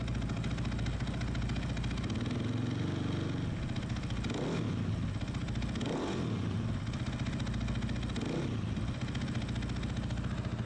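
KTM 500 EXC-F single-cylinder four-stroke engine idling through a newly fitted FMF exhaust, with several quick throttle blips that rise and fall in pitch, the biggest about six seconds in.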